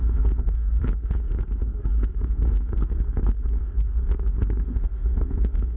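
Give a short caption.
Mountain bike ridden fast along a leaf-covered dirt trail: tyres rolling over dry leaves and bumps, with many small clicks and rattles from the bike, under a constant low rumble of wind on the camera's microphone.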